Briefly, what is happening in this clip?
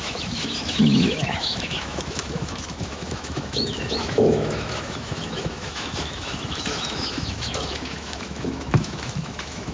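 Zwartbles sheep and lambs milling about.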